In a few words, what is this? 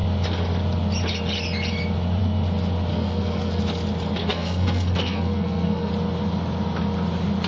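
excavator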